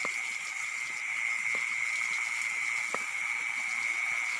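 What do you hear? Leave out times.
Night insects, likely crickets, calling in a steady, unbroken high-pitched chorus.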